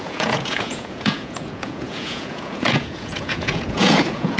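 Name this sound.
knocking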